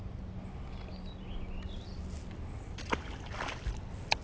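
Water sloshing against a small fishing boat's hull over a low steady hum. In the last two seconds there is a splash in the water beside the boat and several sharp clicks.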